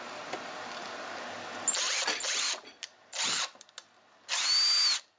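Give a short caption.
Cordless drill boring pilot holes through a paper template into a wooden board, in four short bursts.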